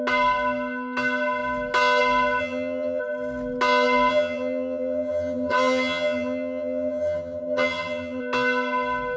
Le Bourg, Tourouvre au Perche, France - Bivilliers - Église St-Pierre
Bivilliers (Orne)
Église St-Pierre
La volée manuelle.